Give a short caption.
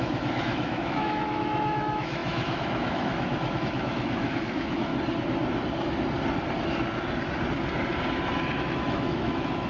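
Twin WDG3A ALCO diesel locomotives working hard, their engines running loud and steady under a heavy container train, with wheels and wagons rumbling along the rails.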